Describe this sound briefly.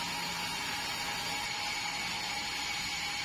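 Band sawmill running, its blade sawing through a red meranti log: a steady mechanical whine with several high tones, at an even level throughout.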